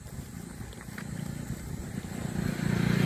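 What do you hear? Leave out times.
A motor vehicle passing on the road.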